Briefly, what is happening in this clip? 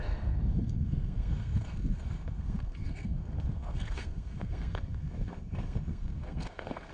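Wind buffeting the microphone as a steady low rumble, with scattered small clicks and knocks of fishing gear being handled in a kayak.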